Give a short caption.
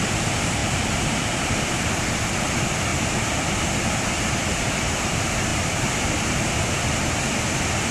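Rushing water of a rocky stream pouring over rapids and a small waterfall: a steady, unbroken rush.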